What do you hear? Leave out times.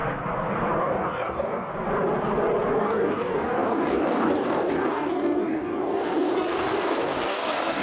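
F-16 fighter jet's engine noise as it flies overhead, a loud continuous roar that sweeps in pitch as the jet moves.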